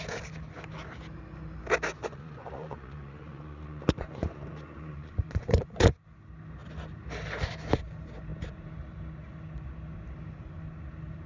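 An engine running steadily, heard as a low hum throughout, under close scrapes, knocks and handling noise as a hand moves around the trailer's air brake chamber. The loudest knocks come about five and a half seconds in, with smaller scrapes about one and a half and seven and a half seconds in.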